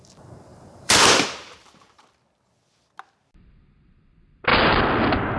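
Two gunshots. A sharp crack comes about a second in, then a 12-gauge Mossberg shotgun fires a slug about four and a half seconds in, its blast lingering for about a second and a half before fading.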